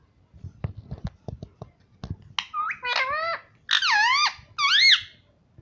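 Indian ringneck parakeet making a few soft clicks, then a run of four squeaky calls that swoop down and back up in pitch, the last two the loudest.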